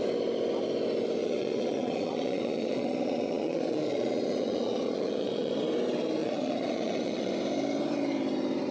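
Engine-like running sound, steady and loud, rising and falling a little in pitch now and then.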